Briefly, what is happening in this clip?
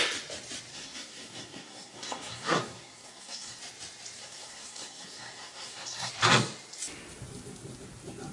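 Food sizzling in a frying pan, with scattered clicks and a few louder knocks of utensils against the pan.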